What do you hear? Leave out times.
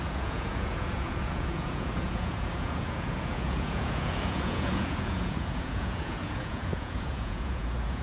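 Road traffic: cars driving past close by, a steady engine and tyre noise.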